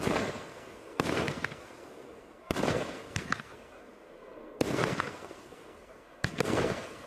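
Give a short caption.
A 25-shot, 30 mm fireworks cake firing shot after shot.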